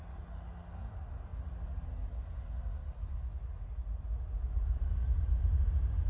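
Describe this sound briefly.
Low rumble of a jet aircraft growing steadily louder as it approaches.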